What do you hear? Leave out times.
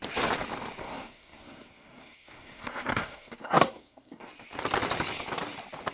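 Mountain bikes ridden fast down a rocky dirt trail: tyres crunching over loose stones and dirt, with sharp clacks and knocks as the wheels hit rocks. The noise swells and falls away several times as riders pass.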